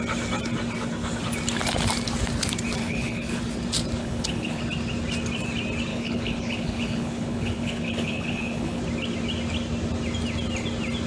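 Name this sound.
dog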